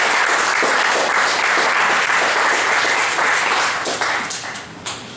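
Audience applauding, a dense steady clapping that dies away from about three and a half seconds in.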